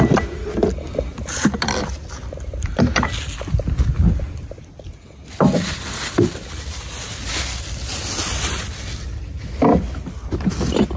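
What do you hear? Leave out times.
Handling sounds at a wooden picnic table: a plastic cooler box and a thermos handled and set down with a string of sharp knocks and clacks.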